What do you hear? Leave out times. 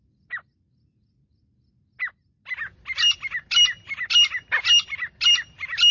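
Grey francolins calling.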